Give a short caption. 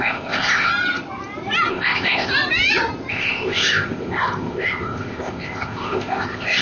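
Children's high-pitched voices calling and chattering over one another, mixed with the talk of a crowd of adults.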